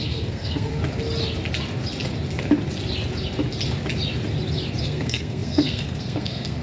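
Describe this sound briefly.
Steady rain pattering on wet concrete, a dense run of fine drop ticks with an occasional louder drip.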